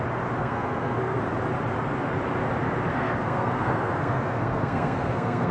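Steady, even distant rumble of traffic and aircraft, with no single sound standing out.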